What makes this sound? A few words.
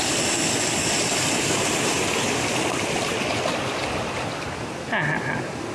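creek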